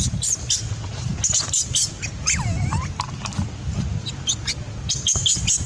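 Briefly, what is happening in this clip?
Baby macaque squeaking and whimpering while it tries to nurse from its mother: clusters of short, high squeaks.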